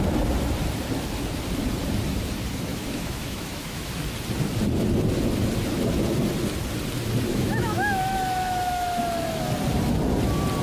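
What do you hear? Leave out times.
Steady rain with thunder rolling in repeatedly.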